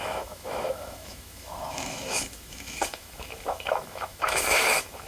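Close-up mukbang eating sounds: a person chewing and slurping thick, cheese-coated spicy instant noodles, with wet mouth clicks and one louder slurp about four and a half seconds in.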